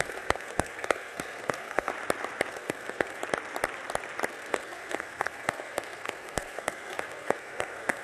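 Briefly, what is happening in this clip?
Sustained applause from a large crowd of legislators: dense, even clapping with many sharp individual claps standing out.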